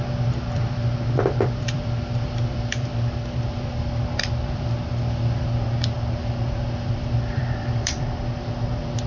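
Hook pick and tension tool working the pins of a brass Euro profile cylinder lock: a handful of small, sharp metallic clicks a second or so apart over a faint steady hum.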